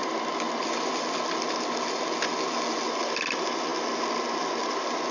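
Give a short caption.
Pork pieces and sliced green onion sizzling steadily in a nonstick frying pan.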